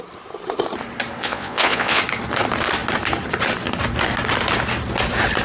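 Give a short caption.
Plastic bags and mask wrappers crinkling and rustling in quick, irregular crackles as they are handled, with a mask packet being cut open with scissors.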